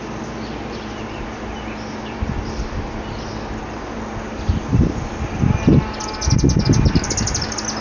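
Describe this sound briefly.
Federal Signal STL-10 siren coasting down slowly after its blast, a faint steady low hum, its rotor spinning freely on bearings the uploader reckons must be very clean.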